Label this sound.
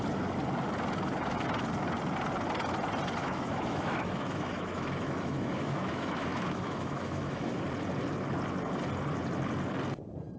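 helicopter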